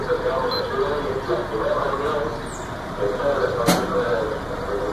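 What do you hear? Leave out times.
Indistinct background voices talking throughout.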